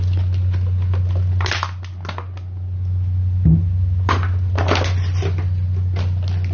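Stiff plastic blister packaging crackling and crinkling in the hands as it is pulled apart, with a dull knock a little under three and a half seconds in as the plastic match canister is set down on the table. A steady low hum runs underneath.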